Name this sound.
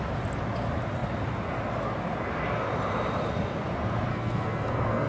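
ambient noise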